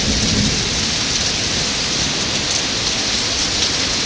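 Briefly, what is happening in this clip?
Rain falling steadily, a constant even hiss with scattered sharper ticks of drops striking nearby.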